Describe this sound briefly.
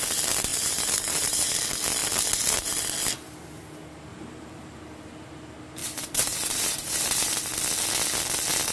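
Stick (shielded metal arc) welding arc crackling steadily as a weld bead is run on steel plate.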